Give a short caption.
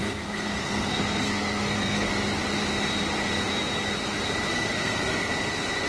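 New Holland CR920 combine harvester running while harvesting wheat: a steady machinery noise with a constant high-pitched whine over a low hum.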